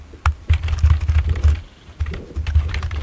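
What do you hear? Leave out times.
Typing on a computer keyboard.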